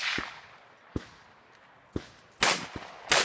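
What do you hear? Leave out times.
Semi-automatic rifle fired in a stage course of fire.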